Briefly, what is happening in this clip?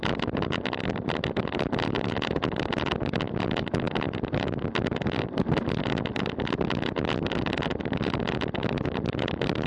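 DF velomobile rolling at about 40 km/h on asphalt: a steady rumble of tyres and road noise through the shell, with rushing air.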